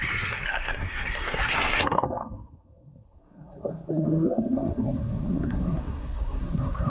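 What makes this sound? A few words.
underwater water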